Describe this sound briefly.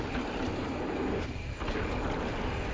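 Giant Trance 29er mountain bike rolling fast down a dirt singletrack: knobby tyres rumbling over the dirt and the bike clattering, mixed with wind rush over the helmet camera's microphone.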